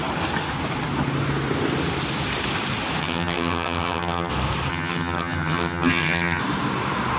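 Steady outdoor street noise of road traffic, with a brief hiss about five and a half seconds in.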